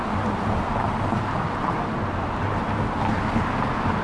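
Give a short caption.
Road traffic.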